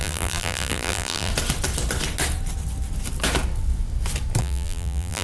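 A tarot deck shuffled by hand: a fast run of crisp card clicks for about two and a half seconds, then a few single clicks about a second apart as the cards are handled more slowly.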